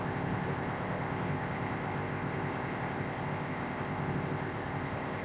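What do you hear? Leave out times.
Semi-truck diesel engine running steadily at idle while the tractor-trailer backs slowly.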